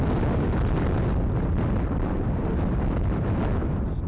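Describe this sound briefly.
Loud, continuous wind buffeting on the microphone: an unbroken rumbling rush with most of its weight in the low end.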